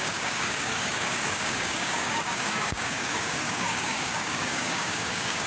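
Rain falling steadily on a wet concrete yard and its puddles, an even hiss of drops.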